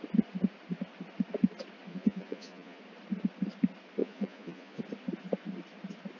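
Stylus tapping on a tablet screen while handwriting, an irregular run of quick dull taps.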